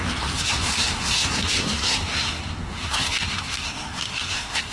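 Terry-cloth towel rubbing and wiping inside an exhaust port of a removed cylinder head, a soft irregular scrubbing. The port is being dried to check whether brake cleaner poured into the combustion chamber seeps past a leaking exhaust valve.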